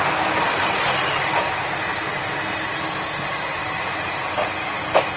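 Kanto Railway KiHa 2100-series diesel railcar rolling slowly away along the platform as it arrives, its engine and wheel noise fading. Two sharp metallic clicks near the end, the second louder.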